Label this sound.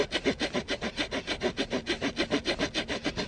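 hand saw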